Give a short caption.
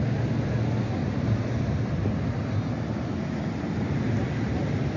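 Steady low rumble of wind buffeting the microphone, mixed with ocean surf washing around a pier's pilings.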